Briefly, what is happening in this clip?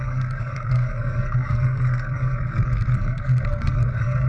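Mountain bike rolling over a dirt-and-gravel track: a steady low rumble of tyres and wind, with a few sharp clicks and rattles from the bike going over bumps.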